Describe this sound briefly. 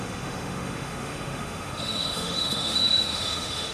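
Steady low mechanical rumble of passing vehicles.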